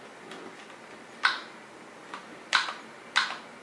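Buttons on a LEGO Mindstorms EV3 brick being pressed, giving about five short, sharp clicks at uneven intervals, the clearest in the second half.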